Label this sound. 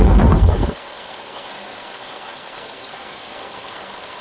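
rain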